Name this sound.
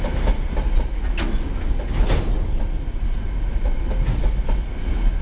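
freight train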